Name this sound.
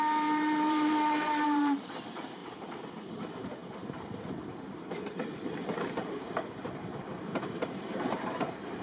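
steam locomotive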